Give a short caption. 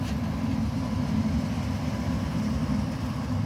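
A DB class 114 electric locomotive and its double-deck coaches pull away, with a low rumble of wheels on the track.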